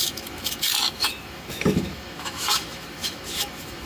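Metal scraper blade scraping and prying a freshly printed plastic part off a 3D printer's bed: a series of sharp scrapes and clicks, the loudest about a second in, with one duller knock near the two-second mark.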